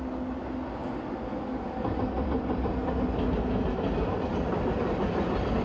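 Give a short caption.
EF64 1000-series electric locomotive hauling a freight train past: a steady hum builds as it approaches.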